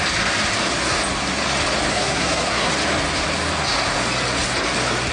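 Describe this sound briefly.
Caterpillar 345B hydraulic excavator's diesel engine running under load with a steady low drone, while the building it tears into crunches and clatters as brick, timber and sheet metal break and fall.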